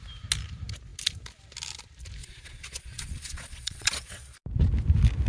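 Footsteps of a walker on a wet hillside path, irregular crunching steps, with wind buffeting the microphone as a low rumble. The sound cuts out for an instant about three-quarters through, and the wind rumble is louder just after.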